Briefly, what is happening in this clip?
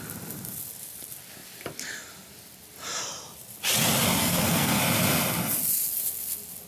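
A person blowing in long breaths into a smoking tinder bundle to fan a glowing chaga ember into flame: several rushes of air with short pauses for breath between them.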